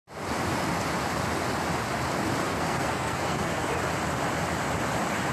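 Steady rushing of a brook's waterfall, a constant even noise with no breaks.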